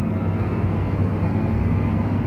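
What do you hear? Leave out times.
Truck engine running steadily, heard from inside the cab while driving, as a low hum over road noise.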